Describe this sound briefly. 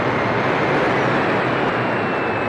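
Steady wind noise over a camera mounted on a flying model airplane, with the thin whine of the plane's motor underneath.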